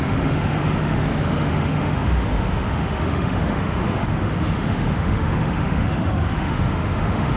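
Steady street traffic noise: a constant low rumble of road vehicles, with no sudden changes.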